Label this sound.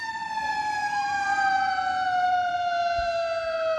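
siren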